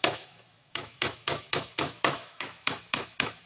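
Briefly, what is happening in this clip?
Claw hammer driving nails into a new wooden board on a wooden lawn chair.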